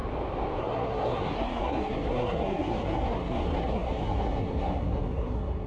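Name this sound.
road noise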